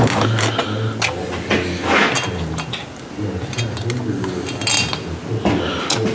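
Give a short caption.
Metal clinks and clunks of tools and engine parts being handled while the cylinder is fitted onto a Stihl MS 391 chainsaw's crankcase: a handful of separate sharp knocks spread through the stretch.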